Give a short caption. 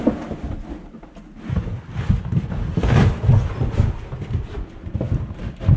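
Old vinyl floor covering being pulled up and handled: stiff sheets rustling and flapping as they are lifted and folded, with a few sharp thumps as they drop onto the floor.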